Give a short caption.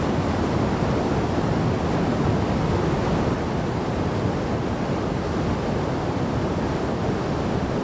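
Steady rushing of a waterfall: the South Beaver River's high, foaming water pouring down rock cascades.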